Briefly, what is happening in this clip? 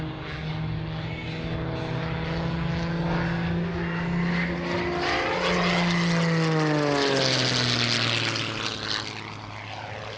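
Edge 540 aerobatic plane's flat-six piston engine and propeller running hard through a display.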